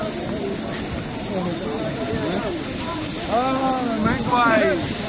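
People's voices: several people talking at once, with one voice louder and higher about three and a half to four and a half seconds in.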